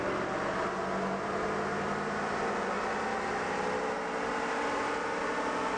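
2018 GMC L5P Duramax 6.6-litre turbodiesel V8 pulling hard through a power run on a chassis dynamometer, its pitch rising steadily as the engine climbs from about 1,800 to 2,800 rpm under load.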